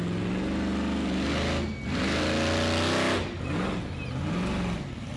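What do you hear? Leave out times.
Monster truck engine revving hard in repeated surges, its pitch rising and falling as the truck accelerates, jumps and stands up on its rear wheels in a sky wheelie.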